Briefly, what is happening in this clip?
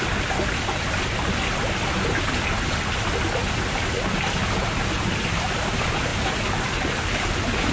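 Running water splashing and rushing steadily, an even wash of sound with no breaks.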